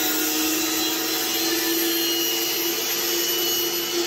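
Sliding miter saw motor running at speed with a steady whine, the blade spinning as the saw head is lowered into a thin partial-depth slice.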